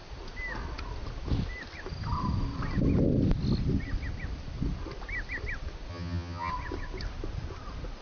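Frogs calling in a night chorus: short rising chirps, often in quick runs of three or four, mixed with lower, drawn-out calls, over a steady low rumble. A brief low, rough sound stands out about two and a half seconds in.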